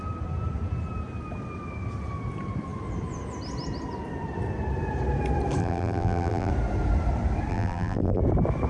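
A faint emergency-vehicle siren wailing: one slow rise and a long, slow fall in pitch, starting to rise again near the end. A short, loud burst of noise comes about eight and a half seconds in.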